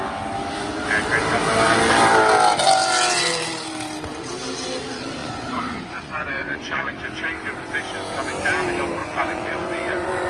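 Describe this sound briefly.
V8 race cars running past one after another, their engine notes rising and falling as each one accelerates through the bend and goes by, with the sound swelling to a peak several times.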